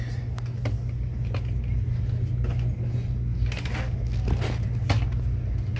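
Steady low hum of a shop's background, with scattered light clicks and rustles.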